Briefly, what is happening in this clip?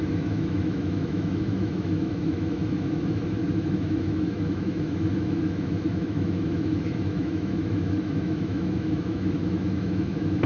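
Steady low rumble of a kitchen stove setup under a heating wok.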